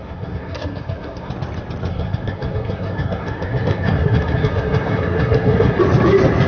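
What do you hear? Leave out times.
A steam train, an LMS Black Five locomotive hauling coaches, approaching and passing close by.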